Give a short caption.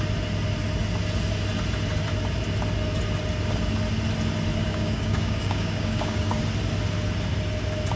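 Steady low hum and rumble of city office background noise, with a constant faint tone above it, an even hiss and a few faint scattered ticks.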